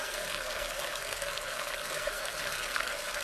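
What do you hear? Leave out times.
Steady rain falling on the woodland ground and leaves, an even, unbroken patter.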